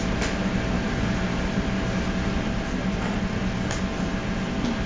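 Steady drone of a commercial kitchen exhaust hood's fan, with a few faint light clicks from work at the counter.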